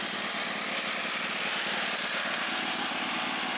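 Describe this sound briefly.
Husqvarna YTH2448 riding mower's engine running steadily.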